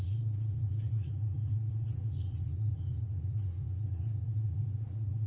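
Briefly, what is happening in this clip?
Steady low hum throughout, with faint, scattered scrapes and small clicks of a kitchen knife peeling a peach over a ceramic plate.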